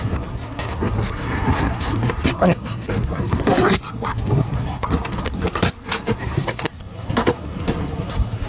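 Scattered clicks and knocks of a large hard-shell roof cargo box being handled and fitted onto the car's roof bars, the loudest knock about three and a half seconds in, over a low hum.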